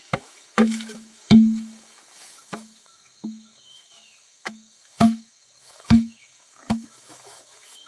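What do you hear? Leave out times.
Wood being chopped by hand with a bladed tool.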